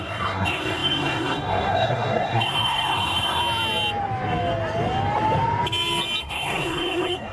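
Sirens and horns on parade vehicles driving slowly past: a slow wailing tone rises, falls and rises again in the middle, while steady horn-like tones sound in several short blasts. Crowd chatter runs underneath.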